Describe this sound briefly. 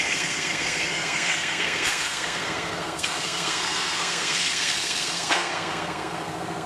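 Steel rebar shearing line running: a steady machine hum with a hiss over it, shifting pitch a couple of times, broken by a few sharp metallic knocks as the bars are cut and handled.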